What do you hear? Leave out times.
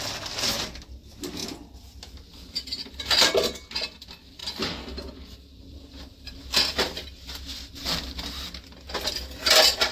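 Metal pots, a kettle and plates, along with plastic jugs and bowls, being handled, knocked together and set down: an irregular run of short clanks and knocks.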